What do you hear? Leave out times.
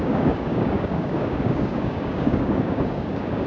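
Wind buffeting the microphone of a rider moving along on an electric unicycle, over the rumble of its tyre on rough asphalt.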